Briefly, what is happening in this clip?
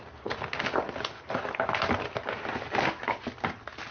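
Clear plastic zip-lock bag crinkling as hands open and handle it, a run of irregular crackles.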